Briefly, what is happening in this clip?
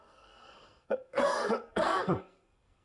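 A man coughing.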